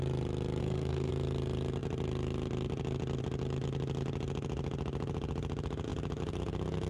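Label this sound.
tractor engine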